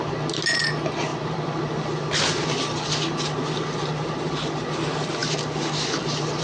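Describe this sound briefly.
Dishes clinking on a hard table.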